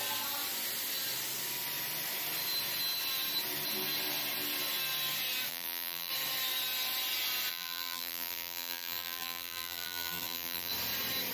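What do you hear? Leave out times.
Handheld angle grinder running steadily as its disc cuts and trims cured fibreglass along the edge of a mold, a continuous high-pitched grinding noise.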